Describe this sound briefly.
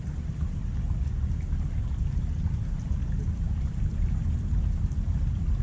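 Steady rushing noise of water flowing along a small ditch, heavy in the low end, with no distinct events.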